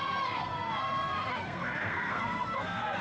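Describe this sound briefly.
Football crowd and sideline voices shouting and cheering together, with many overlapping yells throughout.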